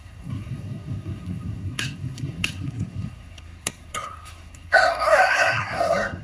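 A rooster crows once about five seconds in, a single call of just over a second that drops in pitch at the end. Before and after the crow there is a low rumble and a few sharp clicks.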